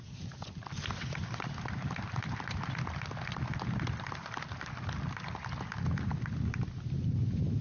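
Scattered applause: a small number of people clapping in sharp, irregular claps that die away about six and a half seconds in, with a low wind rumble on the microphone near the end.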